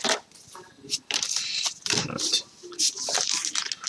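Foil booster-pack wrappers and trading cards crinkling and rustling as packs are handled, in short bursts with quiet gaps, with one louder knock about two seconds in.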